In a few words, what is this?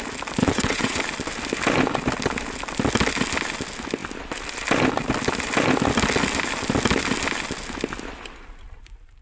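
gravel pouring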